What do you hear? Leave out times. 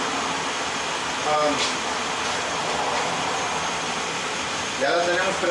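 A Ford 3.5 V6 idling steadily while it warms up after a cylinder head and water pump replacement. It runs smoothly, with no lifter tick or other noise.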